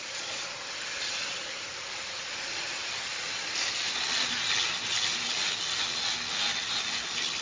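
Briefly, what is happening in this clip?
Woodworking machinery running with a steady hissing rush and no clear tone.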